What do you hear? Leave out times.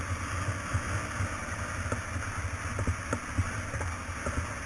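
Motorcycle engine running with wind and tyre noise while riding on a gravel road.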